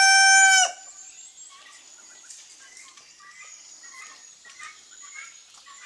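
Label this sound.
rooster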